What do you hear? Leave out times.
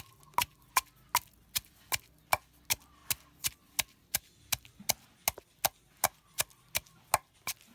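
Wooden pestle pounding chillies in a stone mortar.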